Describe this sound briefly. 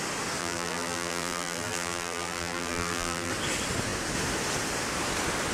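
Ocean surf breaking and washing up on a sandy beach: a steady, continuous rush of waves.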